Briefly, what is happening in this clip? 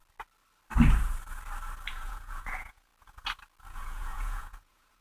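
A dollar bill's paper rustling and crinkling in short bursts as it is folded and pressed into a crease by hand.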